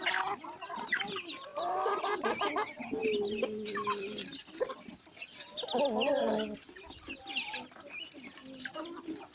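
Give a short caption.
A flock of improved village chickens and Black Australorp hens clucking and calling over one another.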